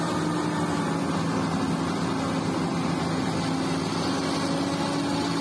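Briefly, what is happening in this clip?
Heavy logging truck's diesel engine running steadily at an even speed.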